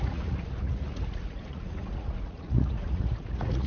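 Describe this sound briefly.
Strong wind buffeting the microphone in a low, gusting rumble.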